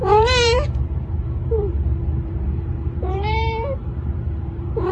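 A domestic cat meowing: a long, loud meow at the start, a softer one about three seconds in, and another loud one beginning near the end, each wavering in pitch.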